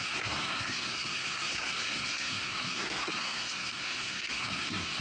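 Kayak paddle dipping into and pulling through water, with small splashes and drips from the blade over a steady wash of moving water.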